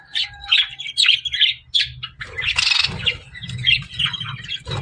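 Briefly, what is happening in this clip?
A flock of budgerigars chattering together: a constant stream of many overlapping short chirps and warbles, with a low hum underneath for most of it.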